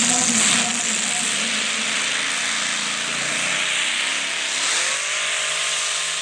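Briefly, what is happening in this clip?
Modified pulling tractor's Hemi V8 engine running at full throttle under load on the track.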